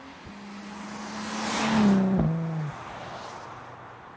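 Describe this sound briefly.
Turbocharged Ford Barra 4.0-litre straight-six through a 4-inch exhaust with the VAREX muffler valve open, its note rising steadily under acceleration, holding.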